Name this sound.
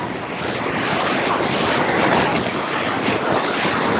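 audio noise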